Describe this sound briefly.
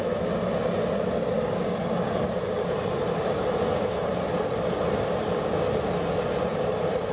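Waste oil burner built from a fire extinguisher bottle running at full flame, its air blower forcing air through the pipe.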